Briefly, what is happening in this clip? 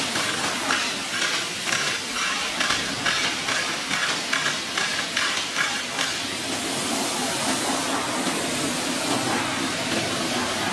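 Abrasive belt on a CNC polishing machine's contact wheel grinding the inside of a stainless steel dished tank head: a steady hissing grind over a low machine hum, pulsing rapidly in stretches.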